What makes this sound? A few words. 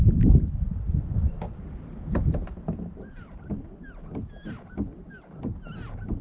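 fish splashing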